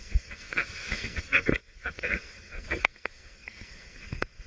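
Skis hissing and scraping over soft spring snow on a downhill run, with irregular sharp scrapes and knocks as the edges bite into the snow.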